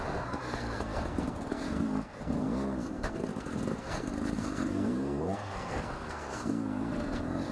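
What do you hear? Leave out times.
2023 Beta RR300 two-stroke enduro bike engine revving up and down over and over.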